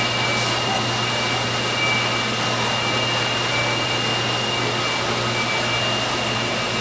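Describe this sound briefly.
Mark Andy 830 narrow-web flexographic label press running: a steady mechanical whir of rollers and drives, with a high whine and a low hum.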